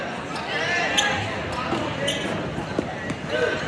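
Indistinct voices of spectators and coaches calling out in a reverberant gymnasium. A few sharp knocks cut through, the strongest about a second in and others near two and three seconds.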